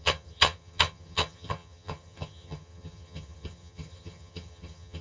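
Manual tube roller bending a galvanized steel tube, its mechanism clicking evenly as it is worked, a little under three clicks a second. The first few clicks are loudest and the rest fainter.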